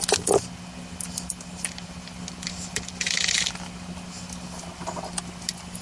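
Small clicks and clatter of hand tools and a clear plastic compartment organiser box being handled, the two loudest clicks about half a second in, with a short scratchy noise around three and a half seconds in.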